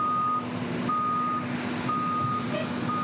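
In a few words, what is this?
reversing alarm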